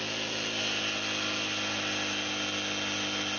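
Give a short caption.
Rotorazer 400 W mini circular saw with a diamond blade cutting dry through a ceramic tile.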